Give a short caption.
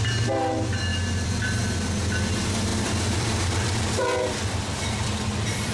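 Norfolk Southern diesel freight locomotives passing close by, their engines' steady low rumble under the lead unit's multi-note horn.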